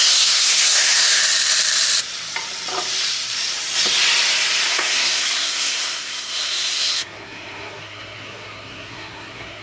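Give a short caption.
Salmon fillets sizzling as they fry in a hot pan.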